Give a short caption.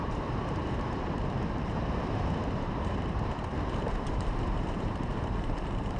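Wind rushing over the microphone of a moving bicycle, with the tyres rolling on a paved asphalt trail underneath.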